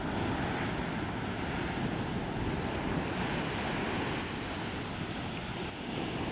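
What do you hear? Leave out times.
Ocean surf breaking close by: a steady roar of waves, with wind on the microphone.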